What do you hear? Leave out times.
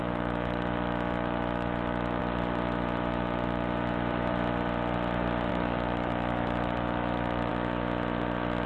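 Electric motor and propeller of a Stratosurfer RC glider running steadily under power as it climbs: an even, unchanging hum made of many steady tones. It is heard through the plane's onboard FPV link, which cuts off the higher sounds.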